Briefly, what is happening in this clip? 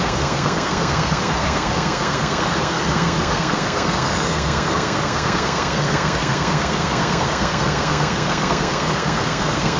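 Small mountain creek's water rushing steadily, an even, unbroken sound of flowing water.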